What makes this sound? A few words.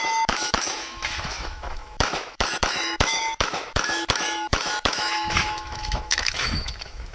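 pistol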